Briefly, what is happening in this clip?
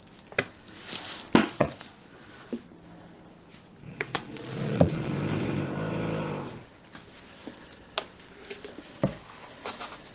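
Acrylic paint squirting out of plastic squeeze bottles onto a canvas, buzzing and sputtering in three spells as the bottles are squeezed hard, with a few sharp clicks and knocks of the bottles between.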